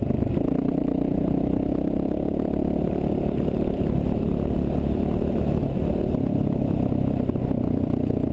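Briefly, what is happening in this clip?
Dual-sport motorcycle engine running at riding speed on a dirt track, its pitch rising and falling a little with the throttle, with rattling over the gravel.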